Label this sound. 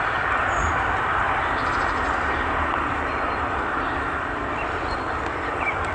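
ambient noise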